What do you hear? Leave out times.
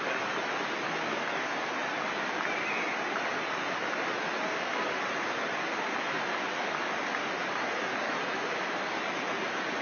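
Waterfall rushing: a steady, unbroken sound of falling water.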